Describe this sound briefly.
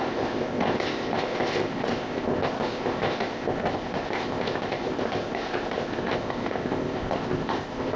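Many New Year fireworks going off at once: a dense, unbroken crackle of pops and bangs.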